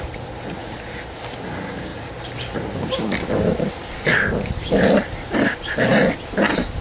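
Puppies growling in play: a run of short growls that starts about two and a half seconds in and comes louder and closer together in the second half.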